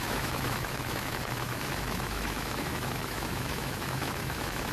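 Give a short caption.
Heavy rain falling steadily on a car's windshield and roof, heard inside the cabin, over the low rumble of the car driving on a wet road.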